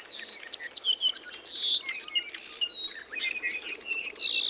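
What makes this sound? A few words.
bird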